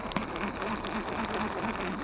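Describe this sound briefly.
Daiwa Millionaire ST-1000 baitcasting reel: the spool whirs briefly as line pays out on a cast.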